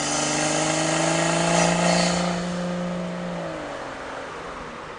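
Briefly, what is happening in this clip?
BMW M240i's B58 turbocharged 3.0-litre inline-six, Stage 2 tuned with a performance intake, catted downpipe and resonator delete, heard through microphones in the engine bay and at the exhaust.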